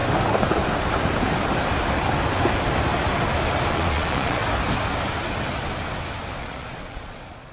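Steady rushing, static-like noise, with no tune or voice in it, fading out over the last few seconds.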